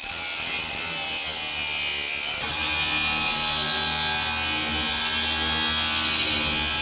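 Electric belt file (power file) spinning up, then its belt grinding on steel from about two seconds in, and winding down near the end.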